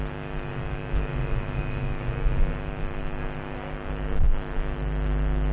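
Steady electrical mains hum, under the rubbing of a duster wiping a whiteboard clean, with one dull low thump about four seconds in.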